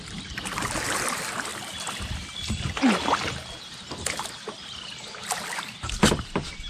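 Kayak paddle strokes in flat water: the blade dipping, splashing and dripping unevenly, with a few sharp knocks in the last couple of seconds.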